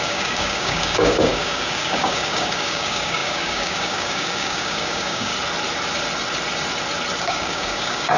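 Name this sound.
frying chicken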